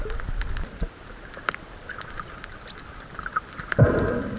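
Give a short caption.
Water sloshing and gurgling close to the microphone.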